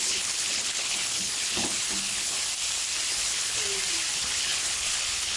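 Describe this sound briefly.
Small snails in their shells frying in an aluminium wok: a steady sizzle, with a few scrapes of a metal slotted spatula as they are stirred.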